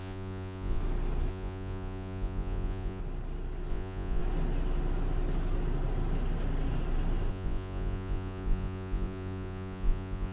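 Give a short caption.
MAN Lion's City LE Ü bus's D0836 six-cylinder diesel idling steadily, heard from inside the cabin.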